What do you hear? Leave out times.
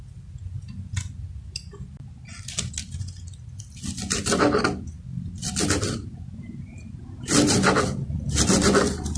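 Kitchen knife chopping fresh parsley on a wooden cutting board.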